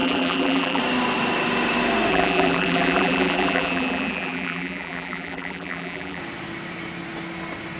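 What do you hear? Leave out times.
Class 55 Deltic D9016's Napier Deltic two-stroke engines working hard, heard close up from the cab side, with a high whistle over the engine note.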